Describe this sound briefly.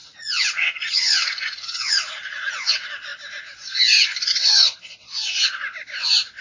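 A flock of laughingthrushes (poksay) calling over one another in an irregular, chattering jumble of squawks that rise and fall in pitch. The calls come in bouts.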